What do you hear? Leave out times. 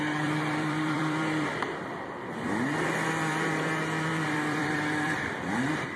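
A two-stroke chainsaw cutting into the trunk of a large willow during felling.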